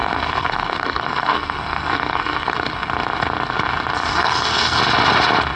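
Hiss and crackle of static from a 1960s General Electric World Monitor transistor radio on its shortwave band as the dial is tuned. There is a steady hiss with scattered crackles, and a louder stretch of hiss between about four and five and a half seconds in.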